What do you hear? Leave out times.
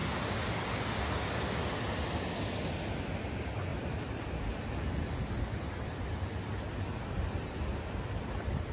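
Steady, loud rush of water from a mountain stream running over rocks.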